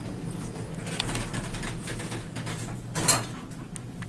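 Westinghouse traction elevator's two-speed cab doors sliding closed and the car setting off: a steady low hum with a few clicks and a louder clunk about three seconds in.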